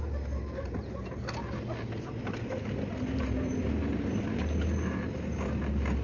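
A steady low rumble runs throughout, with a few faint clicks as wire ties on wooden formwork are twisted tight with a hammer used as a lever.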